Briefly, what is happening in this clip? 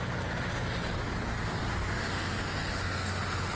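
Steady road traffic noise, with the low, even hum of running vehicle engines under a wash of tyre and traffic noise.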